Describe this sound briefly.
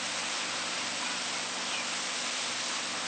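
Speedboat under way: a steady rush of churning wake water over the low, even drone of the boat's engine.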